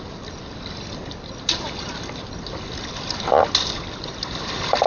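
Water splashing and pouring as a scoop net is worked in shallow floodwater, with a louder splash about three and a half seconds in and a few quick splashes near the end.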